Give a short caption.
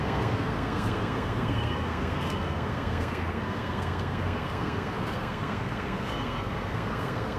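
Steady urban background noise with a low rumble of distant road traffic; faint short high beeps come and go.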